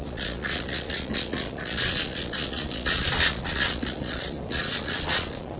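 Felt-tip marker writing on flipchart paper: a run of short, faint strokes in quick succession.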